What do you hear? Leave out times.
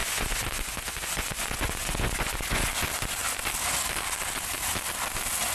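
Pressure washer jet hissing and spattering against a rear drum brake and hub, with water crackling off the metal.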